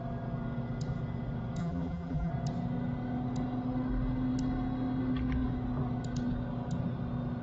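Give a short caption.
Computer mouse clicks and keyboard key presses.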